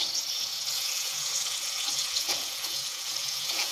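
Pork and vegetables sizzling in a wok. The sizzle swells just after the start and then holds steady, with a few light knocks in it.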